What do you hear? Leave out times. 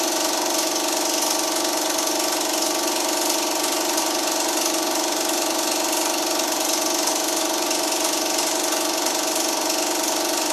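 Film projector running: a steady, even mechanical whir with a constant hum.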